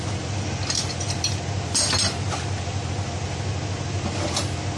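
Scattered metal-on-metal clinks from a Toyota Passo steering assembly being worked by hand in a steel bench vise, with one loud clank about two seconds in and another clink near the end, over a steady low machine hum.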